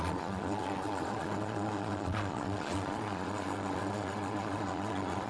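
Fisher & Paykel Smart Drive washing machine starting its spin cycle, its direct-drive motor humming steadily as the bowl spins, with a couple of brief knocks about midway. It is spinning normally rather than sitting and thumping, after the bowl was turned by hand one full turn each way.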